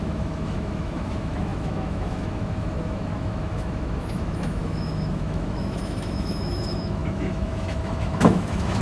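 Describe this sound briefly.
Inside a Singapore MRT train carriage coming into a station: a steady rumble with a constant hum.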